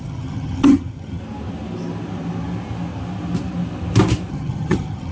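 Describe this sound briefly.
Kitchen utensils and containers knocking and clinking as they are handled and set down on the counter: about a dozen short knocks.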